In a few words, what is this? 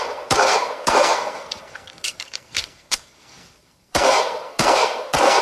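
pistol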